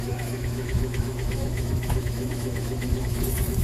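Foil seasoning sachets handled over instant noodles: faint crinkles and light ticks over a steady low hum, then a hissing rustle near the end as seasoning powder is shaken from its packet.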